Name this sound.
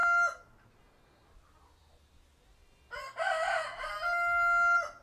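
rooster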